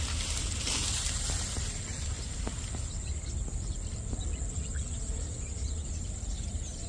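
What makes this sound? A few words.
insects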